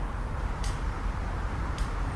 burg/wupper, burger höhe: evangelischer friedhof - the city, the country & me: protestant cemetery
birds, traffic noise of L 407, man cutting bushes
the city, the country & me: july 23, 2012